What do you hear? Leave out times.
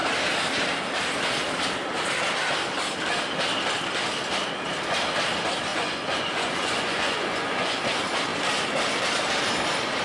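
A freight train of rail tank wagons rolling past close by: a steady rumble of steel wheels on rail, with repeated clicks as the wheels run over the rail joints.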